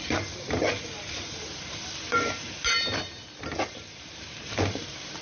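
Steel ladle stirring potato and tomato curry frying in oil in a steel pan, over a steady sizzle. About six scrapes and clinks of ladle on pan, one ringing briefly about two and a half seconds in.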